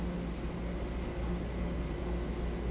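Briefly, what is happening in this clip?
TRA EMU900 electric multiple unit standing at the platform, its onboard equipment giving a steady low hum with a gently pulsing drone.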